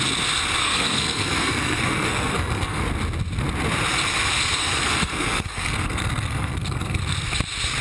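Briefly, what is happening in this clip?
Freefall wind rushing over the microphone of a skydiver's camera, loud and steady.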